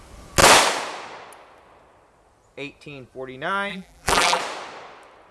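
Two pistol shots from an FN Five-seveN firing 5.7x28mm 44 gr copper hollow-point rounds, about three and a half seconds apart. Each is a sharp crack that rings out and fades over a second or more.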